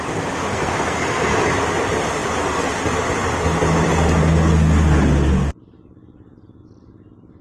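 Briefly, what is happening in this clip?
Road traffic engines running and revving loudly, with a motorcycle among them.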